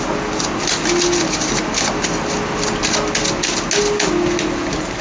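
Tarot cards being shuffled by hand: a run of quick, irregular clicks and snaps.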